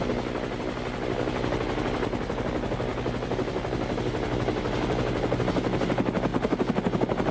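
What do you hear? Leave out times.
Helicopter running steadily: a continuous mechanical hum with several steady tones.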